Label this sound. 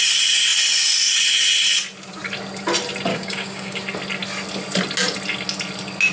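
coolant flow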